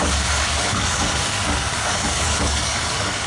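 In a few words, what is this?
frying food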